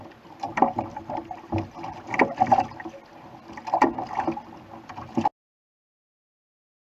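Water slapping and gurgling against the hull of a Hobie Adventure Island sail kayak at sea, with irregular knocks. The sound cuts off to dead silence about two-thirds of the way through.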